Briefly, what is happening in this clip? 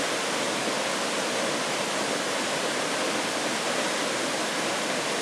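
Seerenbach Falls, a tall waterfall, pouring down a cliff onto rocks: a steady, unbroken rush of falling water.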